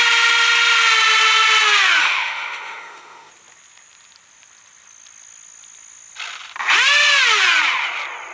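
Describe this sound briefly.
The FPV boat's twin brushless motors (Racerstar 2205 2300kv) with propellers whining.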